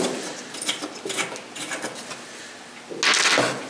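Wooden ammo crate lid being handled: light taps and knocks on the wood, then a loud scrape of wood on wood lasting about half a second, a little after three seconds in.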